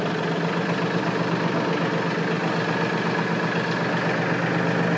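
Mahindra 1526 compact tractor's diesel engine running steadily at low revs as the tractor creeps forward.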